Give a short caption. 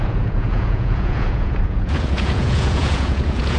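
Small fishing boat's engine running steadily under way, with wind buffeting the microphone and water rushing and splashing along the hull.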